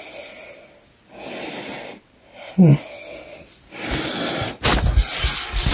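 A person's heavy breathing, hissy breaths about a second apart, with a brief low vocal grunt about two and a half seconds in. Near the end, louder rustling and a sharp knock as the phone is handled.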